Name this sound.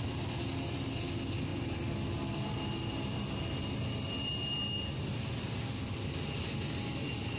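freight train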